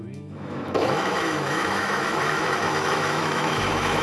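Countertop blender switched on about a second in, its motor running steadily at speed as it blends milk, Rooh Afza and ice cream into a milkshake.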